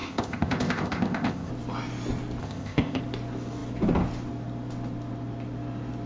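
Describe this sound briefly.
Rubber spatula scraping thick cake batter out of a stainless steel mixing bowl.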